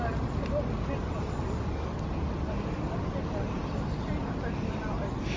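Steady low wind noise on a camera microphone that has no wind muff.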